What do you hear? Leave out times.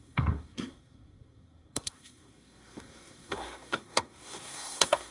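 Irregular knocks and clicks of handling a rice cooker and plugging in its power cord.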